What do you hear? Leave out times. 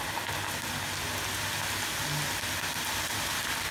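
Onion pakoda batter deep-frying in hot oil in a kadai: a steady crackling sizzle with scattered small pops, slowly growing a little louder.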